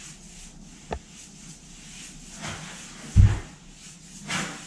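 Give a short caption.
Paintbrush strokes cutting primer in along the top of a baseboard, a faint repeated rubbing on the wall.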